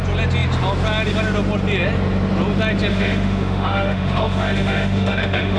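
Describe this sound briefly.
River boat engine running under way, a steady low drone with water and wind noise.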